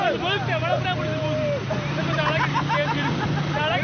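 A group of men laughing and shouting together, with the steady low hum of a motor rickshaw's engine underneath.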